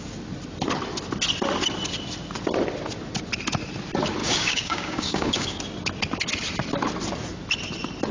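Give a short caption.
Tennis rally on a hard court: irregular sharp pops of racket strikes on the ball and ball bounces, from a serve onward.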